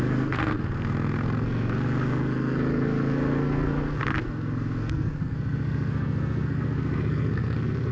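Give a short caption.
Motorcycle engine running under way, its pitch rising and falling with the throttle, with a few brief knocks along the way.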